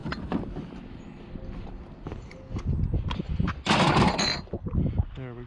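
Hands rummaging through a plastic curbside recycling bin of plastic bottles and containers: light rustling and clatter, with one loud clattering burst about three and a half seconds in.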